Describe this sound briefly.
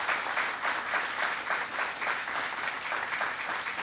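Audience applauding.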